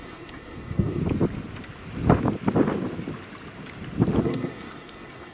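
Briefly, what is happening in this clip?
Footsteps wading through shallow water.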